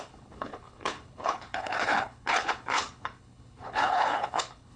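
3D-printed plastic puzzle pieces clicking and scraping against one another and their tray as they are fitted by hand: a few sharp clicks between softer sliding scrapes.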